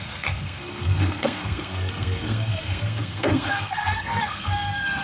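Sautéed onion, tomato and dried shrimp sizzling in a nonstick frying pan as a spatula stirs them, with the spatula knocking sharply against the pan four times.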